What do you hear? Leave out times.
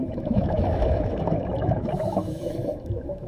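Scuba diver breathing through a regulator: a short hiss on each inhale.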